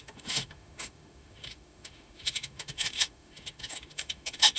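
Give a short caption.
Metal needles being slid one at a time into the slots of a plastic sock-knitting-machine cylinder.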